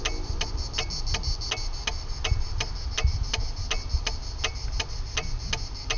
Sound effects > Vehicles
Ford 115 T350 - Warning button
115, 2003, 2003-model, 2025, A2WS, August, Ford, Ford-Transit, France, FR-AV2, Mono, Old, Single-mic-mono, SM57, T350, Tascam, Van, Vehicle